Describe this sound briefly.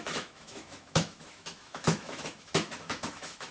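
Domestic cats scrabbling on and inside a cardboard box.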